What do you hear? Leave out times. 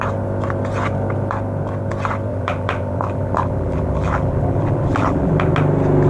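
Metal spoon stirring dry fish feed pellets in a plastic bowl.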